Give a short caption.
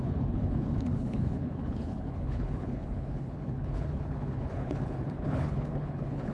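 Steady drone of an airliner cabin while the plane descends to land: jet engines and rushing air.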